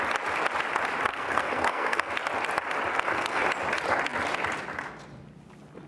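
Audience applauding after a choral piece, dense clapping that thins out and dies down about four and a half seconds in.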